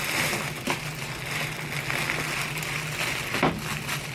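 Handling noises from packing an appliance: a few sharp knocks, the loudest about three and a half seconds in, over a steady low hum.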